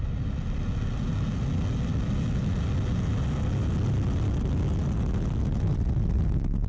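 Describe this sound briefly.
Angara heavy-lift rocket's engines at liftoff: a loud, continuous low rumble with hiss.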